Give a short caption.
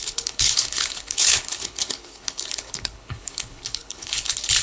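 Foil trading-card pack wrappers crinkling and tearing as packs are ripped open by hand, an irregular run of sharp crackles and rustles.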